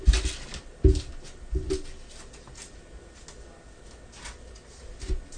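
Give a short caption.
Trading cards handled by gloved hands: soft slides, taps and clicks of cards against each other and the table.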